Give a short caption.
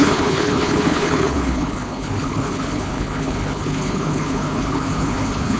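Diesel engine of an Atlas Copco portable screw compressor running steadily.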